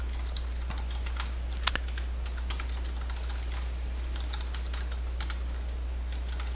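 Typing on a computer keyboard: irregular key clicks in quick runs, over a steady low hum.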